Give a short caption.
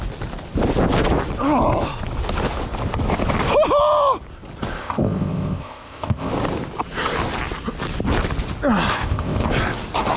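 Skis hissing and scraping over snow through a series of turns, with wind buffeting the microphone.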